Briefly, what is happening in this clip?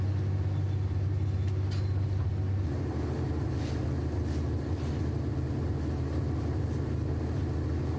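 Fishing trawler's engine running steadily, a low drone heard on deck.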